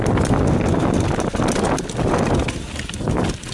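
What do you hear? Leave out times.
Downhill mountain bike ridden fast over a rough dirt trail.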